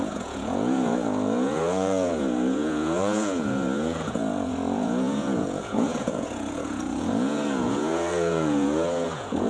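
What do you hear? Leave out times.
Enduro dirt bike engine revved in repeated short bursts, its pitch rising and falling again and again, as the rider throttles through a rocky, technical trail.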